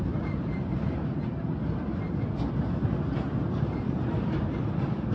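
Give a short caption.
Narrow-gauge sugar-railway tourist train running, a steady low rumble of wheels and carriages on the track with a few faint clicks.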